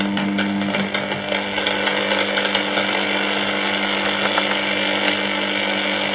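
Portable radio's speaker giving a steady crackling buzz over a low hum. This is interference picked up from the running fluorescent lamps and their ballasts.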